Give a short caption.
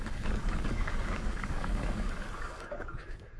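Mountain bike riding down a dirt trail: wind on the microphone over the clatter of tyres and bike on the ground, with many short knocks.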